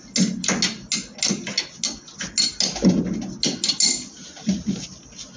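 Irregular metallic clicks and light knocks as a mounting nut is unscrewed from the back of a lathe chuck, with the heavy chuck held in hand against the spindle. The clicking thins out and grows faint about four seconds in.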